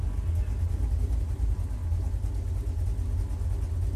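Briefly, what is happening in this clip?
A vehicle engine running steadily with a low, even rumble, heard from inside the mud-covered cab.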